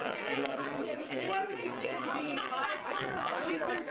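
Several people talking over one another at once, a steady babble of indistinct chatter with no single voice standing out.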